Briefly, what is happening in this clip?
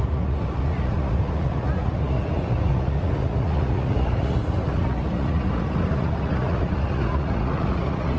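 Steady rush of churning whitewater in the channel of an Intamin river rapids ride.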